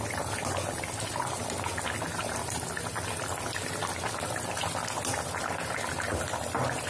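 Thick spinach purée for palak paneer boiling in a kadai, bubbling steadily with many small pops and a couple of sharper clicks near the end.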